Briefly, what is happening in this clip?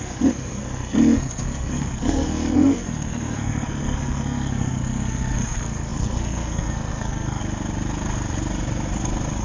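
Dirt bike engine running while being ridden along a rough forest trail.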